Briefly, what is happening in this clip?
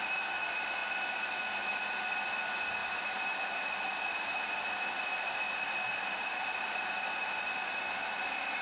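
Hydraulic pump of a JX F1650 RC truck crane running with a steady whine over a hiss as the telescopic boom sections extend.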